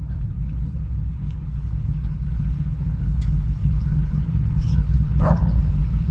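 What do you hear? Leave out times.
A steady low motor hum that grows gradually louder.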